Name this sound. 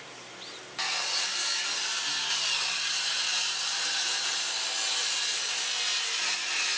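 wooden boards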